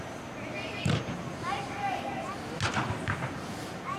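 Soccer ball kicked on indoor turf: two sharp thumps about a second and a half apart, with a lighter knock soon after the second.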